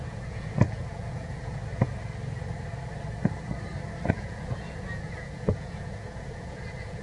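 Steady low engine-like hum, with five or six sharp clicks or knocks spread about a second apart.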